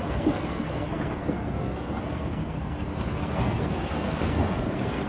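Small waves washing against shoreline rocks, with wind buffeting the microphone and a steady low hum underneath.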